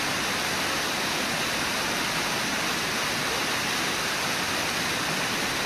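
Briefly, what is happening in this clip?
Waterfall and river rapids rushing steadily, an even hiss with no breaks or changes.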